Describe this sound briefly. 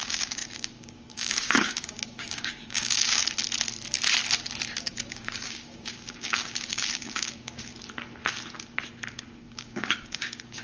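Irregular crinkling and rustling, like plastic or paper being crumpled.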